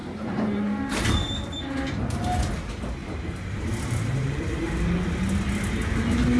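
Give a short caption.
Wakayama Electric Railway 'Tama Densha' electric train pulling away.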